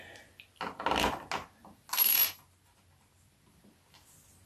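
Small metal hardware clinking as the jig's adjuster knob and washers are handled and fitted onto a threaded rod: three short clinks and rattles in the first two and a half seconds, one with a thin high ring.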